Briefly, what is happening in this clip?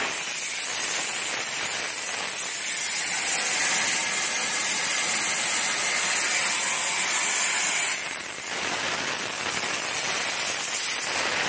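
Plasma cutting torch on a CNC table cutting steel plate.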